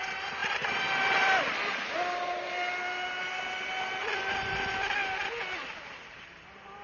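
Radio-controlled racing speedboat's motor whining at high revs, its pitch dropping sharply about one and a half seconds in and again about five and a half seconds in as the throttle is eased, then fading as the boat runs away.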